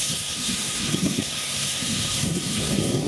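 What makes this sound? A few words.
steam locomotive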